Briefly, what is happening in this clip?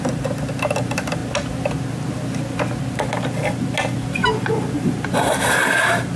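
Lego bricks clicking and knocking as the plastic model is handled, as scattered small clicks.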